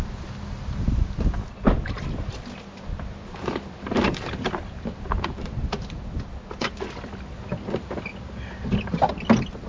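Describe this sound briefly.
Irregular knocks, rustling and splashing as fish are handled in a plastic bag and a plastic weigh-in basket, over a low rumble of wind on the microphone.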